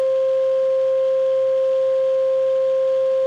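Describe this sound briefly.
A steady 528 Hz tone, the so-called solfeggio healing frequency, holding one pitch without change, with a fainter overtone an octave above.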